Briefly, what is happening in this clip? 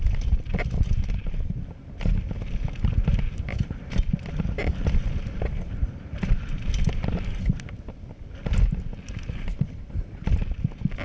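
Wind rushing over the camera microphone at speed, with a Radon Swoop 200 mountain bike rattling down a dirt jump trail. Its tyres run on packed dirt, and many sharp knocks and clatters come from the bike over bumps and landings.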